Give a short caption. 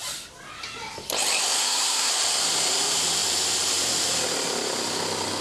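Bosch GST 8000 jigsaw fitted with a larger blade, set to mode 1, cutting a block of wood.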